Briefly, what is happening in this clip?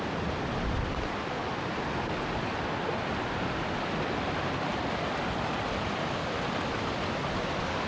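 A large waterfall rushing steadily: an even, unbroken noise of falling water.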